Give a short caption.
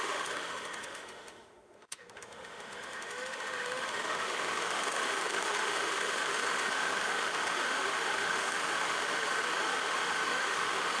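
Steady mechanical running noise with a constant high whine, like a machine mechanism.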